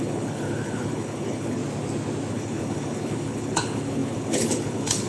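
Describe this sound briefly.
Paint spray gun and its aluminium paint cup being handled and taken apart for cleaning.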